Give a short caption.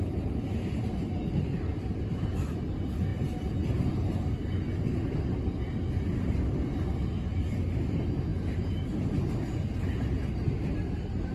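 Freight train's container wagons rolling past at steady speed: a continuous rumble of steel wheels on rail, with faint high wheel squeal coming and going and a few scattered clicks.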